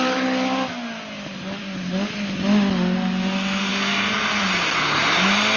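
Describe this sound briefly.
Rally car engines driven hard on a gravel stage. First a Subaru Impreza rally car, its revs climbing and dropping through gear changes.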